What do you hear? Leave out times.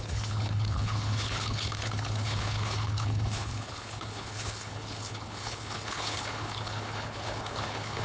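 Dry straw and long green leaves rustling, crackling and tearing as they are handled and gathered into a bundle by hand.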